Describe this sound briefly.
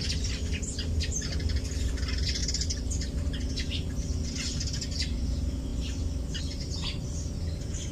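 Birds chirping in the background: many short, irregular high calls over a faint low steady hum.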